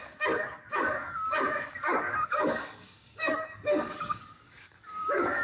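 A dog barking in a quick series of short barks, about two a second, then a few more spaced barks after a short pause.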